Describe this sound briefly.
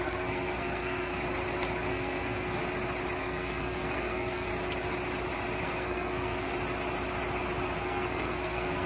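A machine running steadily: a low rumble under an even hum.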